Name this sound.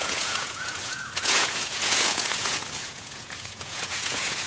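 leaf litter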